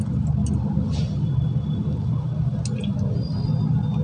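Steady low hum of microphone and room noise, with a few faint clicks from a computer mouse as the slide is scrolled.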